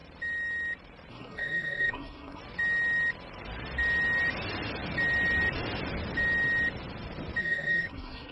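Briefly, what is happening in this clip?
A truck engine starts up and runs steadily, with a sharp click just after it starts.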